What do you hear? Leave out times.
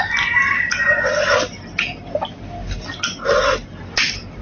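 Close-up eating sounds.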